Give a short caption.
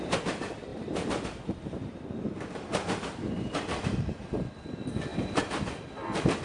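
CSX autorack freight train rolling past, its wheels clacking rapidly over rail joints and the crossing.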